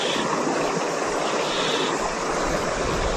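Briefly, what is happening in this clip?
A shallow river running over stones: a steady rush of water.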